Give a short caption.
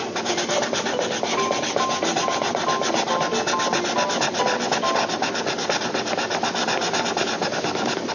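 Felt-tip marker rubbing on paper in quick, continuous back-and-forth colouring strokes.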